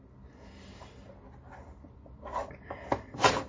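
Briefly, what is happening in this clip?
Kitchen knife chopping onion finely on a cutting board.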